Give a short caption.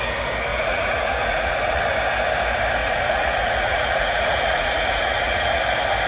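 Small travel hair dryer blowing air steadily onto wet acrylic paint to spread it in a Dutch pour.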